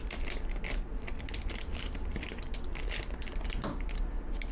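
Scissors cutting open a thin clear plastic toy bag, the plastic crinkling and crackling in quick irregular clicks, with one louder crackle about four seconds in.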